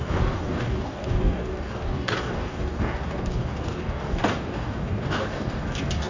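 Riding a bicycle: wind rumbling on a chest-mounted action camera's microphone, with a few sharp clicks or knocks from about two seconds in.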